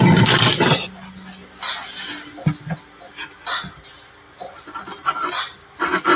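Pastel pencil scratching on gesso-coated watercolour paper in short strokes with pauses between them. Near the start comes a louder rush of noise lasting about a second.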